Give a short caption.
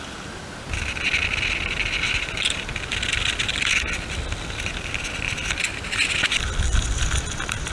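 Cyclocross bike ridden over bumpy grass, heard from a camera mounted on the bike: a steady low rumble and hiss with scattered rattles and clicks from the bike.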